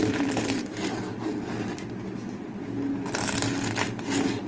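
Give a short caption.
Kitchen knife slicing a roll of taro leaves layered with gram-flour paste into rounds on a plastic cutting board, in a series of irregular cuts through the leaves.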